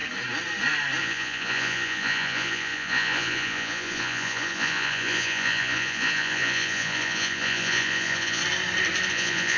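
A pack of 125 cc two-stroke twinshock motocross bikes revving on the start line, throttles blipped over and over so that many engine notes rise and fall on top of each other. The revving gets a little louder toward the end.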